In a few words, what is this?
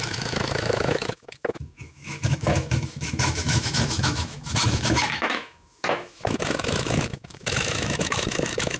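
hand tools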